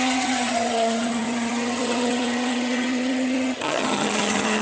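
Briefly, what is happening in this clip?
Small hatchback race car's engine driven hard at high revs, its pitch climbing through each gear and dropping back at each shift or lift, over several separate runs.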